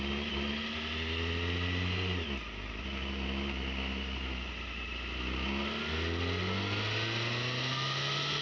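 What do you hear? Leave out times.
Motorcycle engine under way.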